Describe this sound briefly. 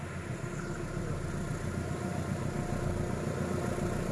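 Diesel locomotive hauling a loaded clinker freight train uphill, its engine working hard and growing steadily louder as it approaches.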